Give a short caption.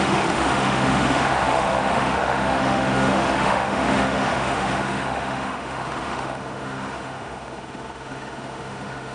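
A helicopter flying in.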